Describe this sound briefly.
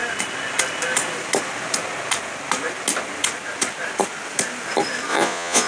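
Metal pestle pounding pieces of peeled ginger in a wooden mortar.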